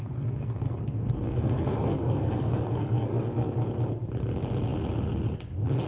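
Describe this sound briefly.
A loud, rough, continuous drone from an amplified instrument, with a heavy low hum under a noisy upper layer.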